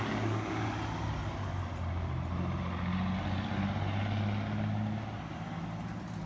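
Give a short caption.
Cummins diesel engine of a Ford LNT9000 semi truck pulling a loaded flatbed trailer, working hard under heavy throttle (rolling coal) as it accelerates away.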